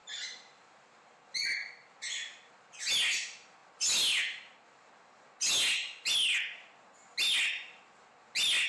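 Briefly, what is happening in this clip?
A bird calling loudly over and over: about a dozen harsh calls, each sliding down in pitch, many of them in quick pairs. Steady room hiss lies underneath.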